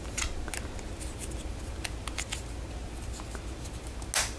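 Small clicks and taps of fingers handling a KardiaMobile pocket EKG device while fitting its battery cover back on, with one sharp click about four seconds in.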